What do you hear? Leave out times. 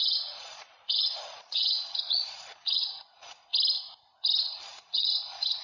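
House sparrow chirping.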